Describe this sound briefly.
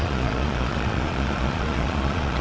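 Kubota mini excavator's diesel engine running at a steady low drone.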